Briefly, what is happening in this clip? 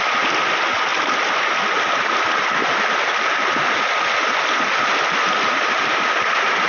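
Shallow, stony river flowing and rippling over rocks: a steady, even rush of water. A thin steady high tone sits faintly within it.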